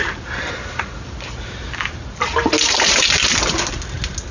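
Dark, dirty fluid pouring out of the open end of a removed Yamaha YZ250 two-stroke expansion chamber and splashing onto the ground. The pour starts about two and a half seconds in, is heaviest for about a second, then tails off.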